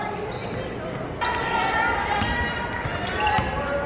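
Game sounds on an indoor basketball court: a basketball bouncing on the hardwood floor with a few sharp knocks in the second half, over voices echoing in a large gym.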